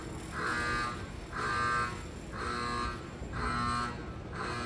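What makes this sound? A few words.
station alarm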